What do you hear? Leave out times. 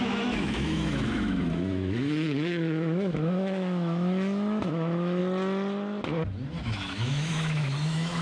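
Rally cars at full speed on a gravel stage, one pass after another, including a Hyundai i20 and a Škoda Fabia. Each engine revs hard and drops sharply with gear changes and lifts, over the noise of tyres on loose gravel.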